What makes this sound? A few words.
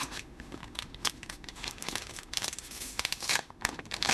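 foil wrapper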